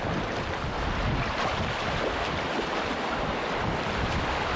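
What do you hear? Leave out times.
River water rushing and churning around a kayak sitting in a standing wave, with wind buffeting the microphone. A loud, steady rush with no breaks.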